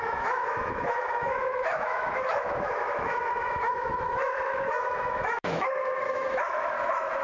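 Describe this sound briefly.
A pack of dogs barking and yipping over one another in a continuous din.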